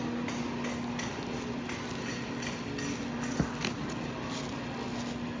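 Supermarket background noise with a steady hum, faint ticks and rustles of handling close to the phone, and a sharp knock about three and a half seconds in, followed by a smaller one.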